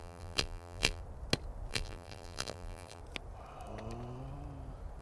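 Rock hammer striking basalt at a cliff face, about seven sharp blows roughly two a second, chipping off a piece of rock.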